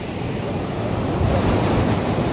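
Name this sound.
stream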